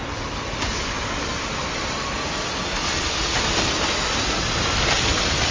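A loud, dense rumbling roar, heaviest in the lows, that slowly grows louder, with a thin high tone gliding upward through it: a movie-trailer build-up rumble.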